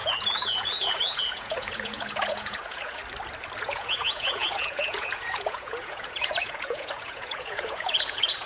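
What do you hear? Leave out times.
Small songbirds singing a fast, closely packed string of short high chirps and trills, phrase after phrase with little pause, over a steady sound of running water.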